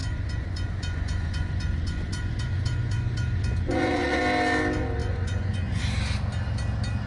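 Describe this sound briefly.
Railroad crossing's RACO mechanical bell ringing in fast, even strokes over the low rumble of a Union Pacific diesel freight locomotive.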